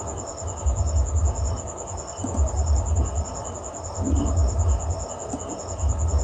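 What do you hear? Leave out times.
Crickets chirping.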